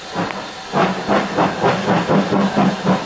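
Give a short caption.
Steam locomotive getting under way: a steady hiss of escaping steam.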